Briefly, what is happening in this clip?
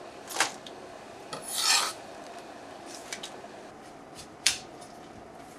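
Kitchen knife slicing broccoli leaves into thin strips on a wooden cutting board.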